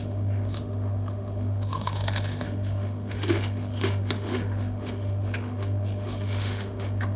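A person biting and chewing food close to the microphone, many small irregular clicks and crunches, over a steady low hum.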